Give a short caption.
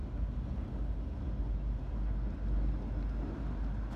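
Freight cars of a long mixed freight train rolling past below, a steady low rumble of steel wheels on rail.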